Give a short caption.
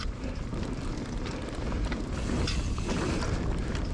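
Mountain bike riding fast down a dirt jumps trail: wind on the rider's camera microphone and tyres rolling over dirt, with scattered clicks and rattles from the bike.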